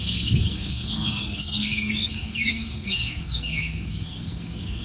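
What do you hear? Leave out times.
Songbirds chirping and trilling, several at once.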